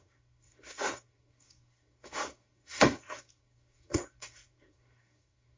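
Chef's knife chopping cooked chicken on a cutting board: about six separate cuts, roughly one a second, the loudest about two and a half seconds in.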